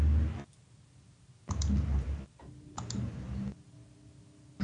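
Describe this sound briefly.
Audio samples triggered from a pad sampler controller: several short sounds that each start and cut off abruptly, with gaps between them and sharp clicks at the starts and stops.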